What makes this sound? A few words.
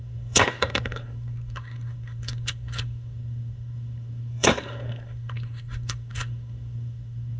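BB gun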